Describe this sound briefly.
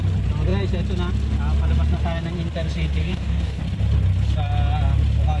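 Engine of a loaded light truck heard from inside the cab, droning low while it drives.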